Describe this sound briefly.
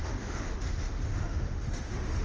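CSX mixed freight train's tank cars and covered hoppers rolling past at close range: a loud, steady rumble of steel wheels on rail, broken by sharp clacks as wheels cross rail joints.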